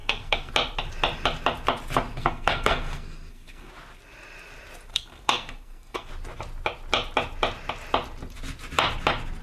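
A knife cutting through a baked quiche in an aluminium foil pie pan, in quick sawing strokes of about five a second that click and scrape against the crust and the foil. There is a pause in the middle, then a few single strikes and a second run of strokes.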